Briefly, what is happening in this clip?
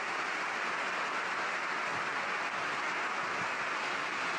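Large audience applauding: dense, steady clapping that holds at one level throughout.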